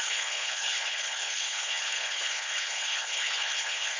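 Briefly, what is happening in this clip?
Mr. Coffee electric coffee grinder running, grinding coffee beans.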